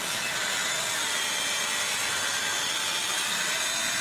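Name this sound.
circular saw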